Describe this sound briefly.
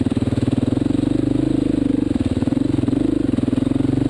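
Enduro dirt bike engine running as it crawls along rocky singletrack, the note rising and falling with the throttle.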